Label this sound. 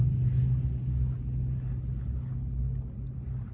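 vehicle engine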